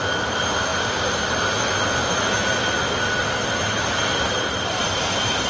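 Jet Funny Cars' turbojet engines idling on the start line: a steady rushing noise with a faint steady high whine through it.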